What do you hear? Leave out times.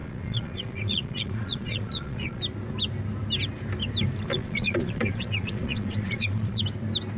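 Newly hatched chicks peeping: many short, high, falling peeps in quick succession, over a steady low hum.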